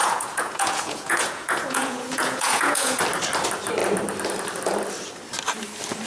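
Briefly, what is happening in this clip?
Table tennis ball clicking rapidly off the bats and table during a rally.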